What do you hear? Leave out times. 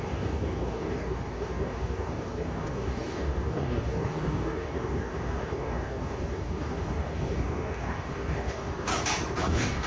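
TECO Line streetcar, a replica Birney car, heard from inside the front cab.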